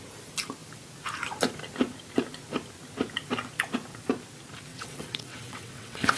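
A person chewing a mouthful of raw aloe vera, a quick run of soft mouth clicks and smacks that thins out after about four seconds, with a louder cluster near the end.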